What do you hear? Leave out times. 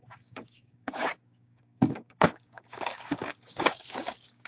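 Hands tearing open a cardboard hockey card box and its foil card packs.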